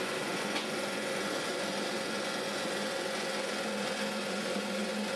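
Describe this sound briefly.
BMW M30 straight-six race engine breathing through open-trumpet side-draft carburettors, idling steadily on its first run.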